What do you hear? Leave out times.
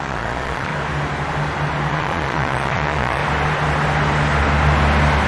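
Rainy city street ambience.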